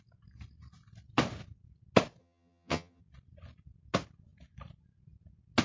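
Five sharp chopping strikes at uneven intervals, a bolo (machete) hacking at soft, fleshy banana plant stalks, with lighter rustling and cracking of leaves between them.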